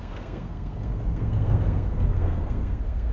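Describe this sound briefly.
Rushing whitewater and waves slapping against a loaded canoe as it runs a class one rapid.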